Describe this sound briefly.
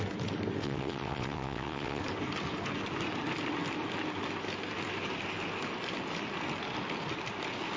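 OO gauge model GWR 16XX pannier tank locomotive and its mixed freight wagons running on model railway track: a steady rattling clatter of small wheels over the rails with a low motor hum.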